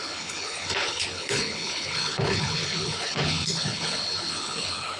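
Irregular small sharp clicks and taps of a metal hand tool and fingers against the plastic instrument cluster as its gauge needles are worked on, about seven in the first four seconds, over low room tone.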